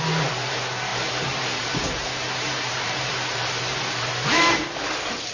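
3D-printed M-Jet 30 jet drive, powered by a 4076 brushless motor, running at low throttle with the boat held in a bathtub: a steady low motor hum under the hiss and churn of water thrown by the jet. A brief louder surge comes a little before the end, then the sound drops.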